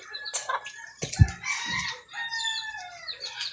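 Domestic fowl calling in the background: several short calls that glide and fall in pitch. About a second in there is a single sharp knock.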